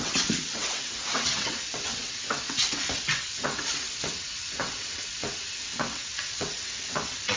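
A jack being worked to lift a tractor's front axle: a string of short, sharp clicks and knocks, roughly two a second.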